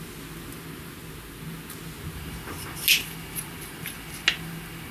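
One sharp plastic click about three seconds in, then a few faint ticks, from a cosmetic tube's cap being handled.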